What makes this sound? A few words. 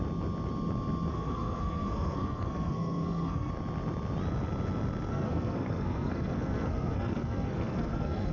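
model airplane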